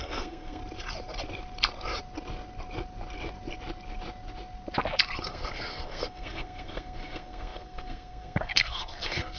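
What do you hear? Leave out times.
Ice frozen in a plastic water bottle being scraped and bitten close to the microphone: a run of small crackling clicks.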